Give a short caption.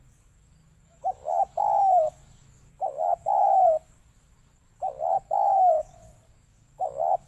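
Spotted dove cooing.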